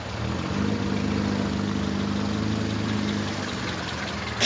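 Ford Model A roadster's four-cylinder side-valve engine running at low speed as the car drives past close by; the low, steady engine note fades out about three and a half seconds in. A sharp click comes near the end.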